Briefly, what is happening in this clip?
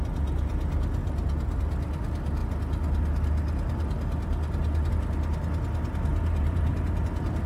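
1990 Oldsmobile Custom Cruiser's V8 lugging at low rpm with the torque converter clutch locked up at low road speed, a steady low drone. The lockup solenoid engages too early, so the converter stays locked and strains the engine.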